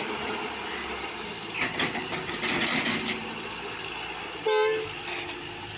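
John Deere 595D wheeled excavator's diesel engine running as a bucket of soil and clods is dumped into a steel dump-truck bed with a rattling clatter. About three-quarters of the way in, a vehicle horn gives one short loud toot.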